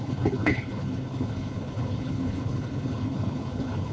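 An enamelled lid clinks twice as it is set onto a large enamel cooking pot, about half a second in, over a steady low mechanical hum.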